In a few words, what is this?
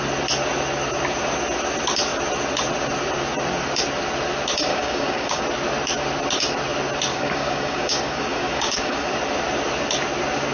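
clicks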